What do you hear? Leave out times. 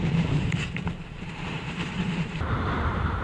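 Strong wind buffeting an action camera's microphone, a steady rushing noise, with surf washing over the shallows.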